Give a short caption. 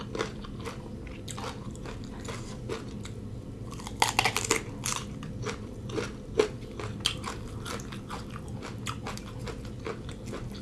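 A person chewing and crunching food close to the microphone.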